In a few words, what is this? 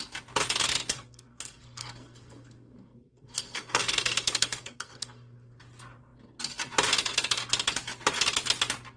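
coin pusher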